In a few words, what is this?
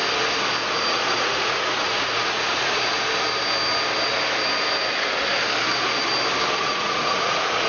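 vacuum cleaner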